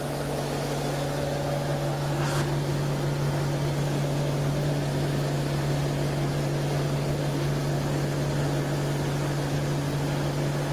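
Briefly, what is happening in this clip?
The straight-six engine of a 1941 Chevrolet 1½-ton dump truck running steadily as the truck drives along the road, heard from inside the cab.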